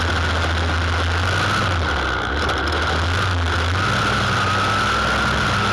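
Gas string trimmer (weed eater) engine running at high speed while its line cuts grass, heard up close from a camera on its shaft: a loud, steady high-pitched whine that wavers slightly.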